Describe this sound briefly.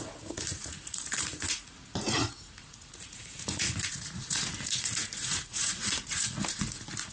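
A knife slitting and scraping through the packing tape of a heavily taped parcel, with the tape crinkling and tearing in short, irregular strokes.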